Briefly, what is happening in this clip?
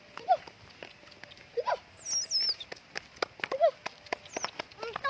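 Baby otters calling: a steady run of short, high squeaks and chirps.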